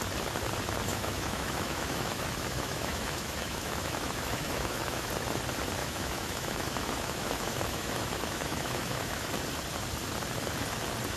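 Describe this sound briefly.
Steady, even patter of falling water, with faint tiny crackles throughout.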